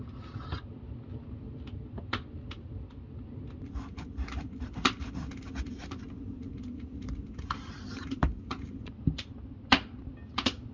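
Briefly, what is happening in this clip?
A knife slicing an eggplant lengthwise on a wooden cutting board. The blade taps the board sharply and irregularly, about a dozen times, with a few short scrapes as it draws through the flesh.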